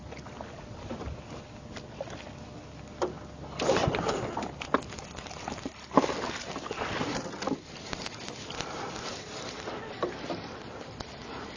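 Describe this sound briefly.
Lake water splashing and trickling in irregular bursts.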